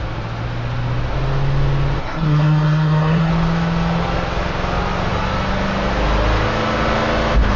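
Warm BMW F90 M5 twin-turbo 4.4-litre V8 revved in the parked car: the engine note steps up twice, holds at the higher revs for a couple of seconds, then settles back toward idle. A quick, sharp throttle blip comes near the end.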